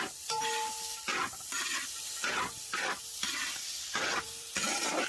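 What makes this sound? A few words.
ladle stirring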